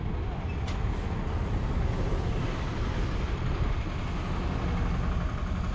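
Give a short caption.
Roadside street traffic: motor vehicles, tuk-tuks among them, running past with a steady low rumble.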